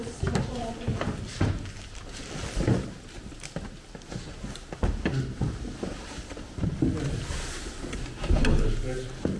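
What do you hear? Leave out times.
Knocks, thumps and scuffs of people climbing out through a window frame and stepping down outside, with footsteps and a few low voices.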